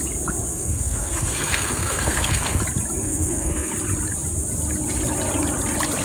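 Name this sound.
canoe paddling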